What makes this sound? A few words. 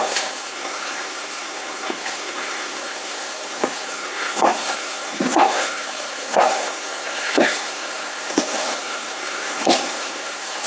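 knife chopping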